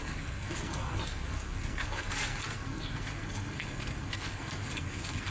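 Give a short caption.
Kittens play-fighting in a plastic milk crate: scattered light clicks, taps and scratches of claws and paws on the plastic, over a low steady hum.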